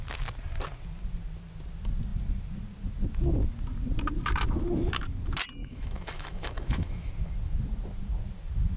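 Rifle handling clicks and knocks, then near the end a single sharp suppressed shot from a .224 Valkyrie AR-15 fitted with an AMTAC Mantis-E .30-cal suppressor, taken at the shooter's ear and metered at 130.2 dB peak.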